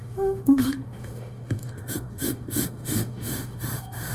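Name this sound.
pencil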